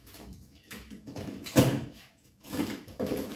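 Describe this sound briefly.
Brown paper wrapping and cardboard boxes being handled while kitchenware is unpacked: irregular bursts of paper rustling and crackling with occasional knocks.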